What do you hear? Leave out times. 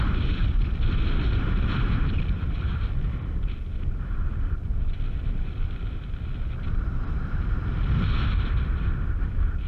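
Wind rushing over the camera's microphone during paraglider flight: a heavy, buffeting low rumble with an uneven hiss on top.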